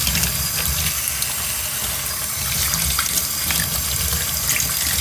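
Tap water running into a stainless steel sink and splashing over a handful of dry onion skins being rinsed by hand, with scattered small crackles.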